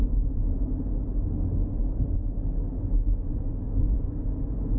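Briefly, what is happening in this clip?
Steady rumble of engine and road noise heard inside a 2013 Chevrolet Equinox with the 2.4-litre four-cylinder, driving at an even pace.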